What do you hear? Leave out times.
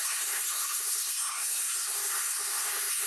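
Electric angle grinder with a flap disc grinding rust off the sheet steel of a VW bus apron, cleaning the metal before welding.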